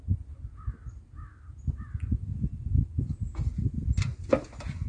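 A bird calling three times, about half a second apart, over a low, uneven rumble on the microphone.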